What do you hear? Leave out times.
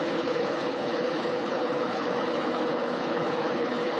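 Class 91 electric locomotive 91107 running as it pulls its train slowly away: a loud, steady electric drone with several held tones over a broad hum.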